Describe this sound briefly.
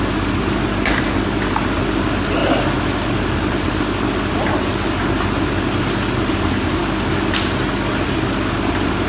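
Table tennis ball clicking off paddles and the table at scattered moments in play, over a steady hum of room noise.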